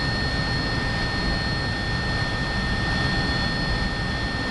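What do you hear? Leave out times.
Cabin noise of an Agusta A109BA helicopter in cruise: its twin turboshaft engines and rotor give a steady heavy rumble with a constant high-pitched whine over it.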